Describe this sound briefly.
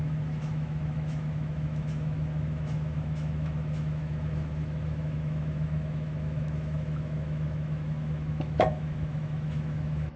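A steady low machine hum.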